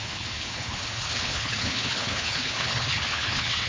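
HO scale model train running along sectional plastic-roadbed track: the locomotive's motor and the wheels give a steady whir and rattle that grows slowly louder as the train approaches.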